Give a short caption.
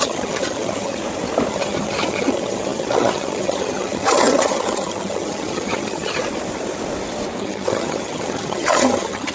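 Water running through a highbanker sluice into a shallow creek, with a shovel scraping and scooping gravel and dumping it into the hopper: rocks clatter and knock in bursts.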